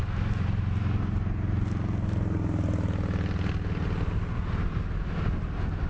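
Motor vehicle passing on the road alongside, a loud steady low engine hum whose pitch dips around the middle as it goes by.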